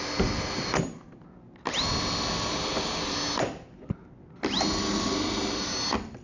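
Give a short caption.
Cordless drill in a drill guide boring 1/8-inch access holes into a wood panel.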